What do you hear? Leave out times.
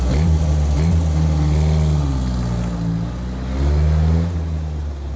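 Datsun A12 four-cylinder engine in a Suzuki SJ410 revving and pulling away.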